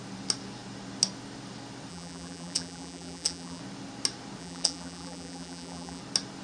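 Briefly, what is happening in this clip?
Computer mouse buttons clicking: about a dozen short sharp clicks, irregularly spaced, some in quick pairs, over a steady low hum.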